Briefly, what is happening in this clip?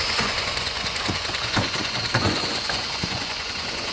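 Snowmobile engine catching and running.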